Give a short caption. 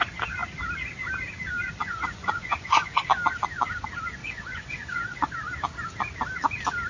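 Wild chicken clucking in long, fast runs of short clucks.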